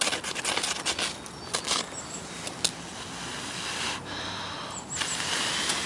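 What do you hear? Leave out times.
A ferro rod (fire steel) scraped hard and fast with a striker, a rapid run of rasping strokes throwing sparks onto tinder.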